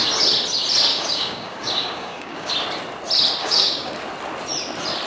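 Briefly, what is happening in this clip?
Small birds chirping in quick, irregular runs of short high notes, with faint soft thuds of a horse's hooves walking on sand footing underneath.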